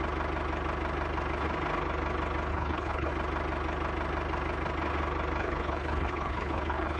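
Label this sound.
tractor engine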